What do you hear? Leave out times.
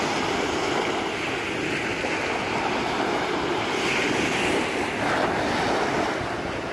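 Small waves breaking and washing up a pebble beach, with wind on the microphone. The surf eases briefly.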